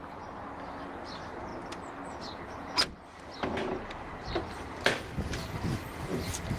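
A pen door's latch clacks sharply about two and a half seconds in as the door is opened, with another sharp knock about two seconds later and smaller clicks between, over a steady outdoor background hiss with faint bird chirps.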